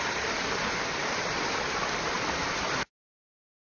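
A small stream cascade: shallow water running steadily over stone steps. It cuts off abruptly about three seconds in.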